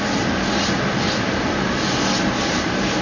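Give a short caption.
A paintbrush scrubbing back and forth over a wooden track surface, laying on gloss enamel in a steady run of short scratchy strokes, over a constant background hum.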